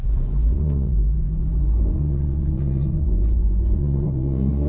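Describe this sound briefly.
Audi UrS4's turbocharged 2.2-litre inline five-cylinder (AAN 20v) engine running as the car pulls away slowly, heard from inside the cabin.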